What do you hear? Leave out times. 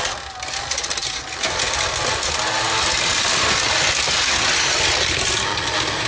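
Battery-powered Tomica toy road playset running: its small electric motor and gears whirring steadily, with die-cast toy cars rattling along the plastic track.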